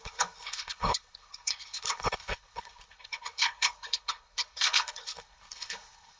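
Small sheet-steel tent wood stove being set up: a series of sharp metal clicks and knocks as its folding legs are fitted and the stove is handled, the loudest a pair of clanks about four and a half seconds in.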